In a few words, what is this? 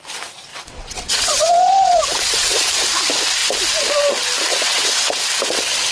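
frying food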